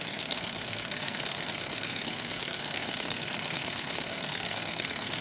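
Small model Stirling hot-air engine running with a steady, rapid mechanical clatter while it turns the helicopter rotor. It keeps going on an alcohol burner that is close to running dry.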